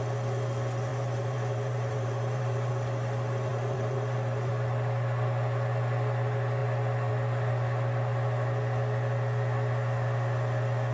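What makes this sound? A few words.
metal lathe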